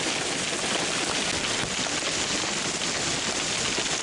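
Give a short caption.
Heavy hail, stones about an inch across, falling with rain and pelting the road, ground and parked cars in a dense, rapid clatter over a steady hiss.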